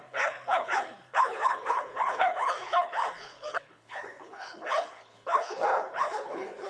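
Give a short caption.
Several dogs barking, overlapping almost without pause.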